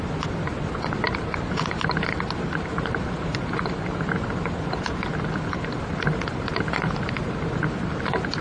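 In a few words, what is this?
rain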